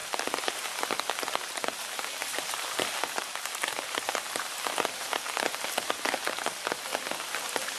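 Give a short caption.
Steady rain falling, with many separate drops ticking sharply close to the microphone.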